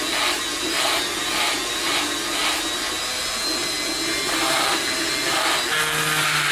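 Small rotary tool with a brass wire cup brush running steadily, scrubbing rust and crud from around the rivets of an old leather knife sheath. About five and a half seconds in it gets louder and rougher, in uneven pulses, as the brush bears on the work.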